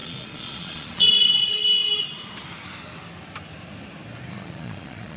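A vehicle horn honks once, a single held note of about a second, loudly, about half a second in, over a steady low background rumble of street noise.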